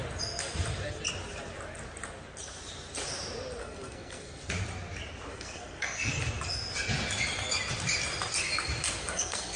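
Table tennis ball clicking off paddles and table in a rally, with short shoe squeaks on the sports floor, against the steady chatter and ball noise of a busy tournament hall. The clicks come thicker from about halfway in.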